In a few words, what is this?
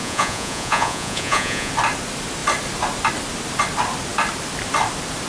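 clock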